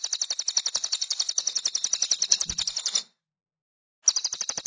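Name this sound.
songbird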